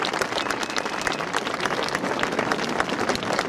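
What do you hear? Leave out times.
A large crowd applauding, many hands clapping at a steady level.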